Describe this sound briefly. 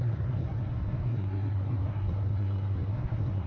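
Steady, loud low rumble with a hum in it, unchanging throughout.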